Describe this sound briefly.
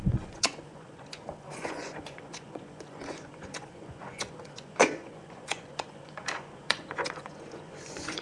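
A person eating: irregular wet chewing, smacking and small mouth clicks, with a faint steady low hum underneath.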